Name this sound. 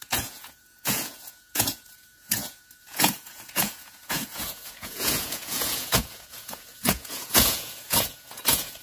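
hand tool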